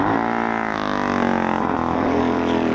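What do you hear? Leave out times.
Two-stroke racing motorcycle accelerating hard, its engine note climbing and dropping again and again through the gears. It fades as the bike moves away.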